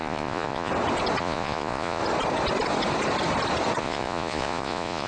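Steady rushing noise of flowing river water.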